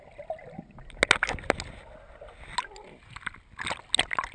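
Water splashing and gurgling around a swimmer's handheld camera, first underwater and then at the surface of choppy sea. There is a quick cluster of sharp splashes about a second in, and more splashing near the end as the camera breaks the surface.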